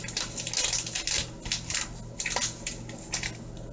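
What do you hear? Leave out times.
Kitchen utensils and dishes clinking and scraping at irregular intervals.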